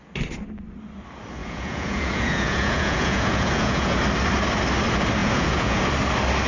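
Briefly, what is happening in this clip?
High-speed passenger train passing at speed on the main line.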